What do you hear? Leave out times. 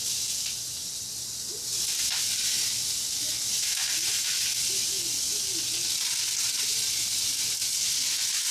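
White asparagus spears sizzling hard on a hot cast iron grill pan.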